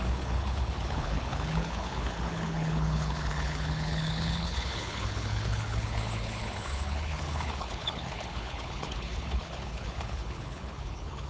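OO gauge model diesel locomotives running on outdoor track: a steady low hum, with a run of sharp clicks from the wheels about 7.5 to 9.5 seconds in.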